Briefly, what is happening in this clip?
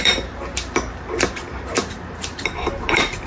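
Kitchen scissors cutting through a crisp baked tortilla pizza on a ceramic plate, with blades and plate clicking and clinking.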